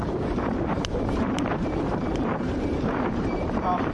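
Steady wind rush on the microphone of a moving motorcycle, a loud even roar that runs unbroken and covers most other sound.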